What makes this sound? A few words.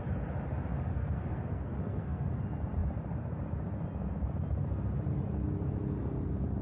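engine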